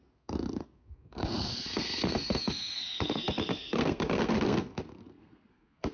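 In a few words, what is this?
fireworks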